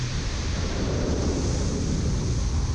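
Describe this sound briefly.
Loud rushing of water spray and wind on an exterior microphone as a Thurston Teal amphibian's hull cuts across a lake on its water run, with a low engine drone beneath.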